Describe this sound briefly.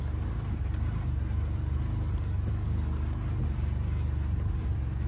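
Utility vehicle (UTV) running along a trail.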